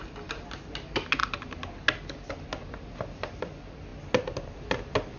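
Small plastic toy figurines and toy-house pieces being tapped and set down on a wooden tabletop by hand: a string of irregular light clicks and taps.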